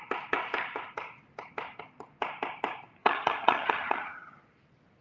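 Kitchen knife chopping on a cutting board in quick, uneven strokes, about three or four a second, with the chopping stopping about four and a half seconds in.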